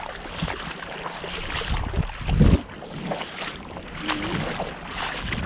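Shallow seawater splashing and sloshing in short irregular bursts, as from wading, with wind on the microphone and a louder thump about two and a half seconds in.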